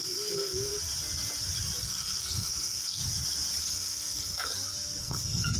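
Outdoor background of a steady high hiss, with gusts of wind buffeting the microphone that grow louder near the end. A single sharp knock comes about four and a half seconds in.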